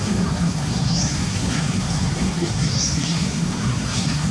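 A bird giving a short, high chirp that sweeps upward in pitch, repeated about every two seconds, over a steady low background rumble.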